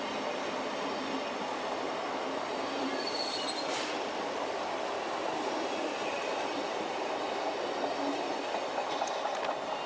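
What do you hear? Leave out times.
Electric passenger trains rolling slowly through a station, with clattering wheels on the rails.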